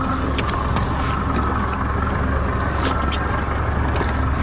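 A boat engine running steadily with a low hum, with a few short ticks and knocks on top.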